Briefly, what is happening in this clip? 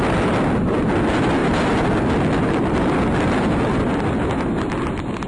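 Tornado wind buffeting a microphone.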